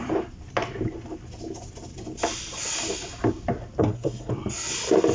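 Greasy EGR parts being washed by hand in a tub of gasoline: liquid splashing and scrubbing, with scattered knocks of metal parts against the container. Two longer spells of splashing and scrubbing come about two and a half and four and a half seconds in.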